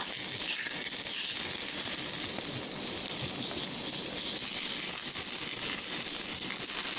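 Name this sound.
frying pan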